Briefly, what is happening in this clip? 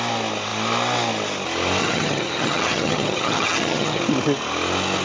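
Motorcycle engine running and being revved up and down while its exhaust inflates a balloon fitted over the silencer.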